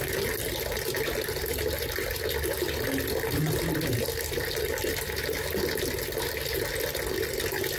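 Small garden water fountain splashing steadily, a continuous trickle of falling water.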